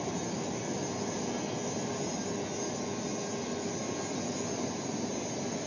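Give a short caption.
Large lathe turning a grooved steel rolling-mill roll, the tool cutting steadily into the metal with a loud, even machining noise.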